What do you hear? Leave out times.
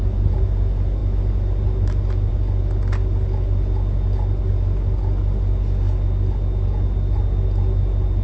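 A sealed charger box being opened by hand.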